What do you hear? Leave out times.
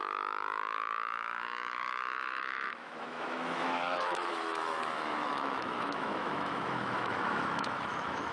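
Motorcycles running at road speed, the engine sound mixed with steady wind rush on the microphone.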